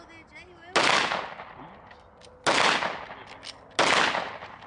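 Three shots from a semi-automatic handgun, spaced about a second and a half apart. Each is a sharp crack that trails off in an echo.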